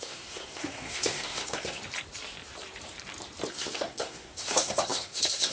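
Pug puppies scrambling about on newspaper: a busy run of small paw taps, scratches and paper rustles, thickest about three and a half to four and a half seconds in.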